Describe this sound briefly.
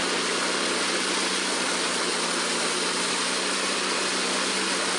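Tractor-driven maize thresher running: the tractor engine and the threshing machine make a steady, unbroken mechanical drone as cobs are fed in.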